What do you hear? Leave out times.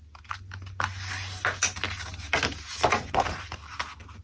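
White card stock being folded and creased by hand on a cutting mat.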